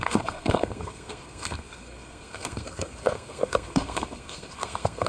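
Irregular light clicks and taps of plastic toy parts being handled while play dough is pressed into a plastic mold.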